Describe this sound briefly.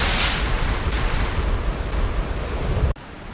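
Ocean surf.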